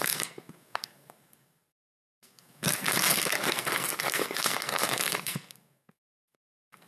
Sound effects > Other
FOODEat Cinematis RandomFoleyVol2 CrunchyBites Food.Bag Bruschetta Rustle Several Freebie
This is one of the several freebie items of my Random Foley | Vol.2 | Crunchy Bites pack.